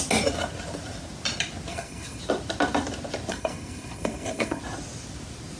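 Wires and plastic wire nuts being pushed into a metal electrical box and a smart switch fitted against it: scattered light clicks and taps, the sharpest just after the start.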